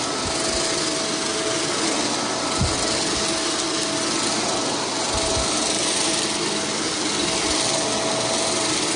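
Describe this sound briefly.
Shark upright vacuum cleaner running over carpet: a steady motor hum with a constant whine and airflow hiss.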